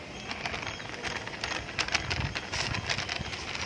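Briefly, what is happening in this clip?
Par-fried potato sticks being tossed with rice flour in a bowl: an irregular run of dry rustles and light clicks.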